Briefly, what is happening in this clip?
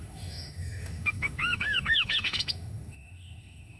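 Chestnut-capped babbler (kaso-kaso) singing.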